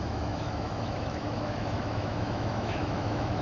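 Distant approaching Amtrak passenger train: a steady low rumble and hum that grows slowly louder.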